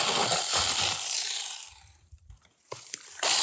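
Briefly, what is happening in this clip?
Battery-powered mini chainsaw with a 6-inch bar cutting through a sapling's stem and scrub.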